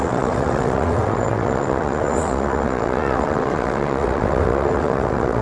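Steady city traffic noise, a continuous rumble with a low engine hum underneath.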